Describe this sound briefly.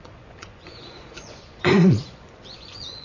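Small birds chirping faintly now and then over a quiet outdoor background.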